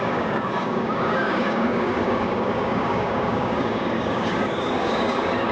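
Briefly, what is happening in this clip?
Lazer steel looping roller coaster's train running along its track: a steady rumble.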